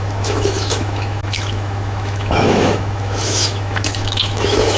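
A man chewing and eating pieces of squid roll, soft chewing with a few short, sharp mouth noises.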